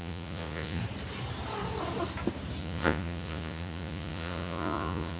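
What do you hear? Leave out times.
Domestic cats yowling and growling at intervals in a standoff.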